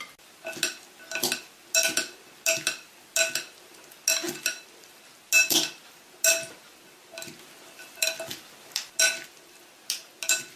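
Plastic salad servers tossing shredded cabbage and carrot in a glass bowl, knocking against the glass in an irregular run of about two knocks a second, the bowl ringing briefly after each knock.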